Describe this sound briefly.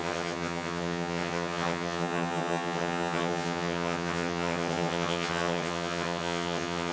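Steady rain falling, with scattered sharp drop hits, mixed with the rush of muddy flood water running down a street.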